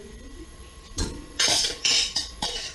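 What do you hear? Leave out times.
A metal spoon and a metal saucepan clinking and scraping together as sauce is scooped.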